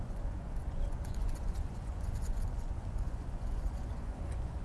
Tempelhofer Feld, Berlin, Deutschland - wind in poplar trees
Winter day, place revisited
(SD702, DPA4060)
Berlin, Germany, 28 February 2020